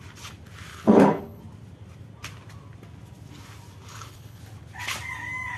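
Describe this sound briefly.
A rooster crowing.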